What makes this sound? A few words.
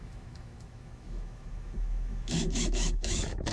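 cordless drill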